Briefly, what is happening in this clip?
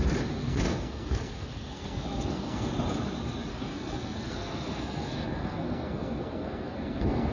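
Končar TMK 2200 low-floor tram passing at street level: a steady rumble of wheels on rail.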